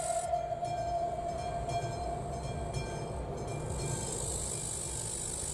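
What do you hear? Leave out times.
Steam locomotive approaching with its train, running with a low steady rumble.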